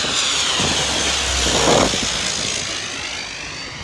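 A twin-engine turboprop, the Australian Border Force's Dash 8, passing low overhead. The engine and propeller drone is loudest about two seconds in, then its pitch sweeps down and it fades as the aircraft flies away.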